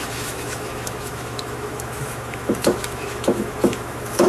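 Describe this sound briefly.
Carving knife cutting small chips from a basswood figure: scattered soft slicing strokes and little clicks at irregular intervals.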